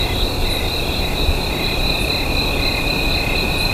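Crickets chirping, faint: a steady high-pitched trill with a softer, evenly pulsing chirp beneath it.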